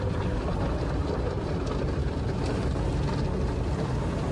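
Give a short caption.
Automatic car wash heard from inside the car: water and foam spraying and washing over the windows and body with a steady low rumble, muffled by the cabin.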